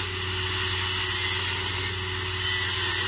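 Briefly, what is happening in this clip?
Metalworking on a stainless steel pipe joint.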